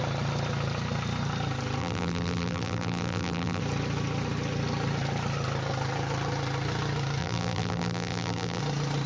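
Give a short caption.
Yamaha F115 four-stroke outboard idling steadily while fresh water from a garden hose flushes its cooling passages: the final rinse after a chemical descaling.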